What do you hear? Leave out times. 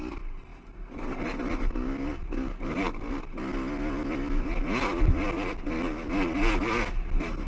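Two-stroke dirt bike engine revving up and down as the throttle is worked, pulling uphill on a rocky trail. Short knocks and clatter of the bike over rocks run through it.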